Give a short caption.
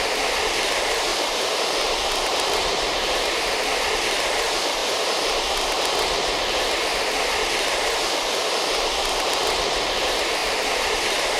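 Three silver pyrotechnic stage fountains (Maxsem MF00-109) hissing steadily as they spray sparks.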